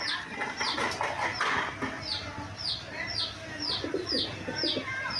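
Chicken chicks peeping in a steady series of short falling chirps, about two a second, with one sharp knock about one and a half seconds in.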